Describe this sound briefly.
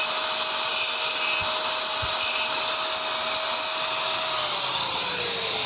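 Electric angle grinder with a cut-off disc running at full speed, cutting a short steel pipe with a steady whine and a hissing grind.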